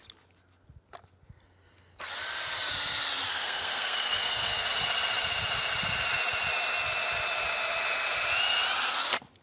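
Cordless drill running an auger bit into a maple trunk: after a couple of quiet seconds with a few faint clicks, the motor starts about two seconds in and runs with a steady whine for about seven seconds, then stops abruptly just before the end. It is boring a hole for a screw-in tree step.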